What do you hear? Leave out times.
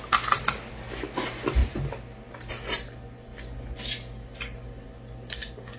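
Snow crab leg shells being cracked and picked at close to the mouth, with chewing and eating mouth sounds: irregular sharp cracks and clicks.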